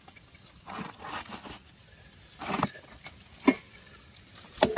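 A hand wrench being forced on a Land Rover Discovery 1's differential drain plug to crack it loose: scattered metal clicks and knocks, with a few short strained grunts of effort.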